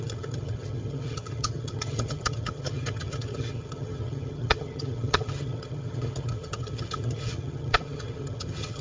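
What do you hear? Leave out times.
Typing on a MacBook Air laptop keyboard: soft, irregular key clicks with a few louder taps, over a faint steady hum.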